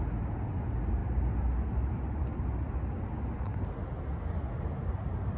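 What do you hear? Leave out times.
Road traffic going by on a street: a steady rush of engine and tyre noise.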